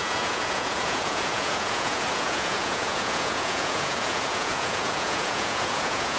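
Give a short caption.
Waterfall.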